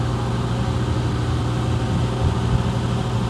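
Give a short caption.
Steady room tone picked up by a phone microphone: an even hiss with a constant low hum.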